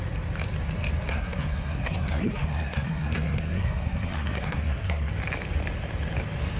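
Light clicks and crinkles of a small plastic wrapper as two kittens bat and tug at it on concrete, over a steady low background rumble. One short, louder low sound about two seconds in.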